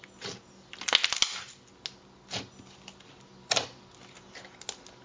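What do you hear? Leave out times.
Hands squeezing and kneading a thick, holdable clear-based metallic slime, making irregular wet clicks and crackling pops.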